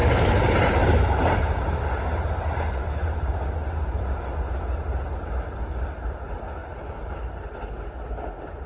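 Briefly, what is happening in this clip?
Limited-express electric train passing at high speed.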